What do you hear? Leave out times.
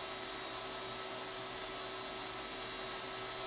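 DeWalt compact router on a LowRider CNC running steadily at high speed with a high-pitched whine as its bit cuts into a sheet.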